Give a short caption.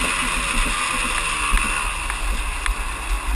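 2001 KTM 200EXC two-stroke dirt bike engine running, its pitch rising and falling with the throttle while riding over rough ground, with a constant low wind rumble on the microphone.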